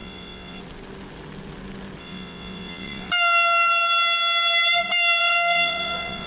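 Vande Bharat Express (Train 18 electric multiple unit) sounding its horn on approach: one steady-pitched blast of about a second and a half begins about three seconds in, breaks for an instant, then a shorter blast follows and fades away.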